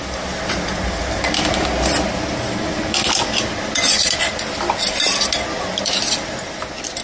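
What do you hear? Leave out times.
A steel spoon clinks against a metal pot while stirring milk that has split into paneer curds and whey.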